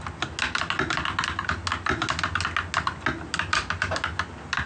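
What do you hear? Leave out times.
Fast continuous typing on an Akko Kuromi 5108B Plus mechanical keyboard.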